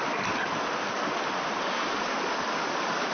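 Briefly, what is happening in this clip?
Clear mountain stream flowing steadily, a continuous even rush of water.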